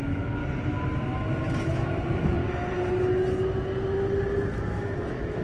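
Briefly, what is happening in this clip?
Tokyu 9020 series train's Mitsubishi full-SiC MOSFET VVVF inverter and traction motors whining as the train accelerates, several tones rising steadily in pitch over a low running rumble.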